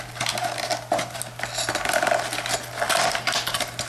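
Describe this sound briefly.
Cardboard packaging being handled: a small paperboard accessory box lifted out of a shipping box and its tuck flap pried open, with rustling, scraping and sharp taps.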